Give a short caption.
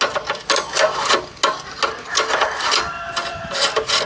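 Metal tools and parts being handled during hand repair work: irregular sharp clicks, taps and clinks, a few of them ringing briefly.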